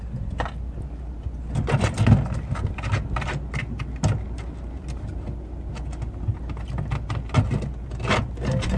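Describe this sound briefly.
Prairie dog chewing fresh grass blades.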